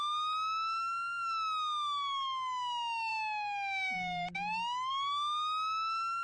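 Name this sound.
siren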